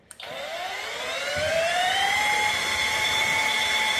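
Electric paddle mixer starting up in a bucket of cornice cement: its motor whine rises in pitch for about two seconds, then it runs steady as it mixes.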